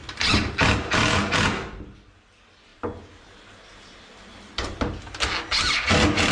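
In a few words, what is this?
impact driver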